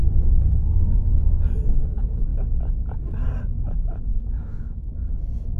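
Steady low rumble of a GMC Hummer EV's tyres and suspension running over a rough, frozen ice surface.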